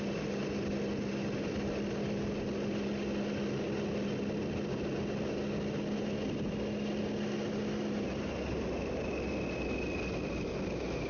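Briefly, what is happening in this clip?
Riding sound from a 2007 Triumph Sprint ST 1050's inline-three engine, under steady wind rush.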